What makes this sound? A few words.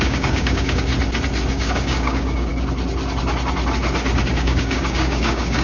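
shoe brush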